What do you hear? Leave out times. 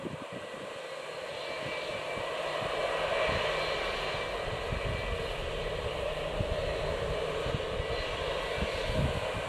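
Jet airliner engines, a loud steady rushing noise with thin whining tones. It swells and eases several times.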